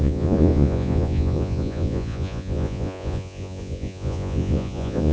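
Wind buffeting the microphone: an uneven, low rumbling rush that rises and falls.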